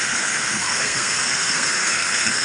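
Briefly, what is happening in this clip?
Steady hiss of shallow water running over a rock slab.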